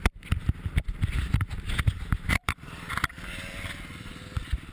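Motocross bike ridden on a snowy ice track, heard from a camera mounted on the bike: its engine running under wind buffeting and frequent knocks on the camera. About three seconds in the knocking stops and the engine runs on more evenly.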